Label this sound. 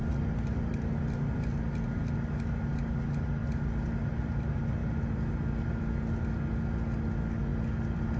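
car engine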